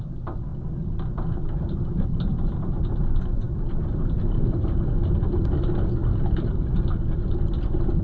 Utena, Lithuania, sounding fence
winter, wind, fence, contact microphones, geophone
Utenos apskritis, Lietuva, 2 February 2021, 16:20